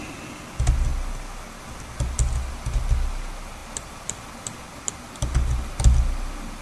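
Computer keyboard typing, scattered keystrokes clicking a few at a time, with dull low thumps from the keys or desk in three short stretches.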